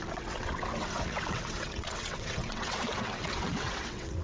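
Hooked bonito thrashing at the surface beside the boat, a rapid, irregular splashing that eases near the end. Under it runs the steady hum of the boat's engine.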